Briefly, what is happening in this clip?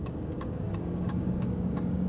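Cab interior of a 6.7L Cummins inline-six turbo diesel pickup.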